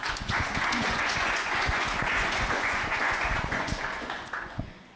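Audience applauding in a hall, the clapping thinning out and stopping shortly before the end.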